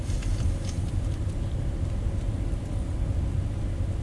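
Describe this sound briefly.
Steady low road rumble of a car in motion, heard from inside the cabin, with a faint steady hum over it.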